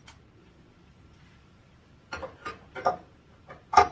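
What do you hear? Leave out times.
Phillips screwdriver taking screws out of the metal case of a UPS battery backup.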